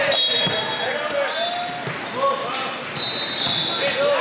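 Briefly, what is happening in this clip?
Indoor volleyball game noise: many voices calling and chattering, with scattered sharp thuds of the ball being struck and repeated short, high squeaks of sneakers on the court.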